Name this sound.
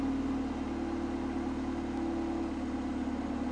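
car engine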